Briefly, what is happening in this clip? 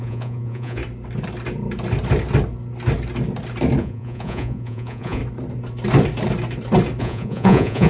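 Industrial sewing machine stitching slowly through vinyl, headliner foam and a wooden door panel.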